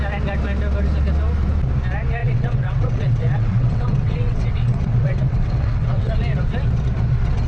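Loud, steady engine and road rumble inside the cabin of a moving vehicle, with a man's voice talking over it.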